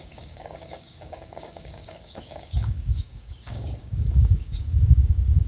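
Light splashing and pattering of house sparrows bathing in a shallow plastic tub bird bath, then from about two and a half seconds in irregular low rumbling gusts of wind on the microphone, the loudest sound, with a thin steady high tone running alongside.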